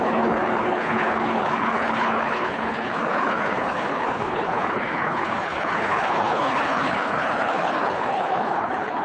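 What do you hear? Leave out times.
Jet airliner engines at climb power as a twin-engine jet climbs away, with a steady roar.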